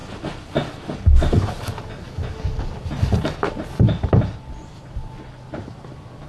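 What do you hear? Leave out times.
Books and papers being handled and set down on a wooden floor and shelf: irregular knocks and thumps.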